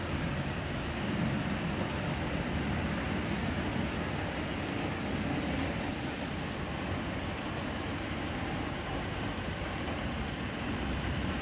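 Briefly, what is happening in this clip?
Heavy rain pouring steadily onto wet pavement and a parking lot, a continuous hiss of rain on hard surfaces.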